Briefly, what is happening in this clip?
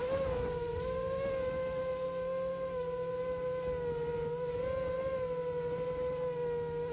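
7-inch FPV quadcopter's motors and propellers whining steadily, noisy because the iPhone's microphone sits right beside the props.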